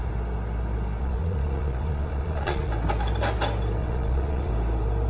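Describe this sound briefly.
A 2003 Fabtek forwarder's diesel engine runs steadily under load while its hydraulic crane works.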